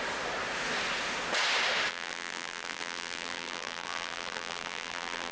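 Hockey skates scraping and gliding on the ice, a hiss that starts suddenly about a second in and holds steady for about four seconds.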